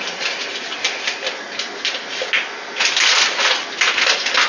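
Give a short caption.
Plastic zip-top bag crinkling and rustling in irregular bursts, with clicks and scrapes from a plastic cup, as sauce is emptied into a bag of cauliflower florets.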